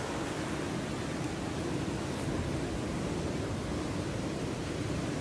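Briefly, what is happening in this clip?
Steady roar of heavy ocean surf breaking against rocks.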